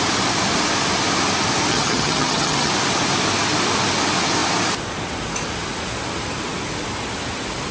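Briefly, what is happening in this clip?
Waterfall rushing as a steady hiss of falling water.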